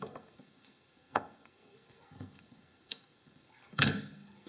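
Sharp metal clicks and clinks as a circlip is worked off a Maico 500 transmission output shaft and its gears. The loudest is a ringing clank about four seconds in.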